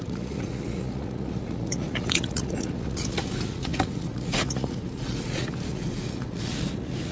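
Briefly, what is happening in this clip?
Close-up chewing and crunching of egg salad with romaine lettuce, with scattered clicks and scrapes from the clear plastic container, over a steady low hum.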